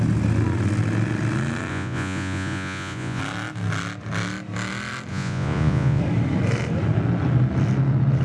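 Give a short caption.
Lifted mud truck's engine revving hard as it churns through a deep mud hole, its pitch climbing and falling with the throttle.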